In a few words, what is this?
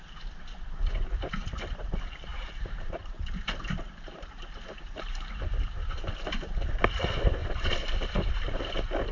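wind and water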